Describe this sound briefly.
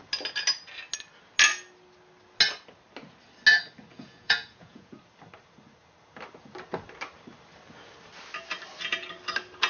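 Irregular metallic clicks and clinks of tools and parts being handled on a stopped drill press, with short sharp knocks scattered throughout.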